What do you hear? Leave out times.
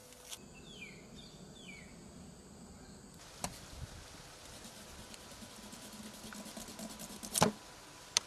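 Knife cutting and scraping through a raw mutton carcass on a steel tray: a run of rubbing, rasping strokes.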